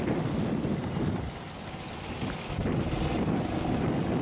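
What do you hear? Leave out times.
Wind buffeting the camera microphone.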